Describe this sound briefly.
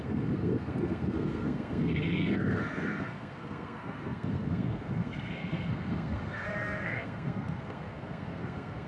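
Sheep bleating.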